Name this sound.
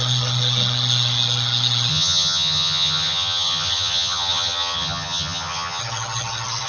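electric drill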